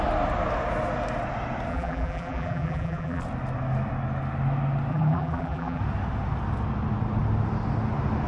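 Road traffic noise: vehicles passing, with a steady low engine hum.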